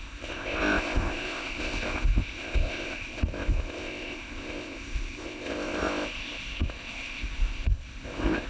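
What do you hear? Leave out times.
Husqvarna TC250R motocross bike's engine revving up and falling back again and again as it is ridden hard around a dirt track.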